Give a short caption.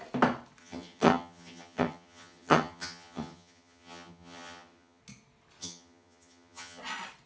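A metal utensil knocking and scraping against a glass bowl in irregular strokes while butter is worked into mashed potatoes.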